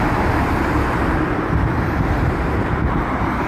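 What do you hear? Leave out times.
Wind buffeting a phone's microphone in uneven gusts over street traffic.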